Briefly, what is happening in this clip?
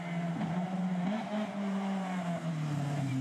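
Rally car engine running hard through a bend.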